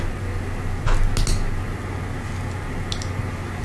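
A handful of faint, irregular clicks close to the microphone, about five in all, over a low steady hum.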